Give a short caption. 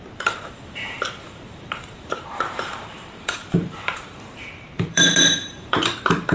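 A metal spoon scraping ground spices out of a spice grinder's steel cup into a porcelain bowl.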